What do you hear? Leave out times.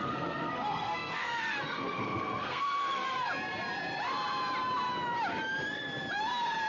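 Roller coaster riders, children among them, screaming.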